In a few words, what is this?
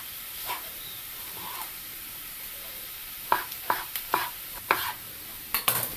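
knife chopping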